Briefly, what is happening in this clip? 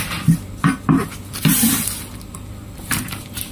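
Chinese cleaver chopping bird's-eye chillies on a wooden chopping board.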